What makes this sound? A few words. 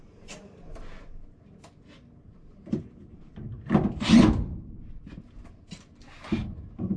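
cordless drill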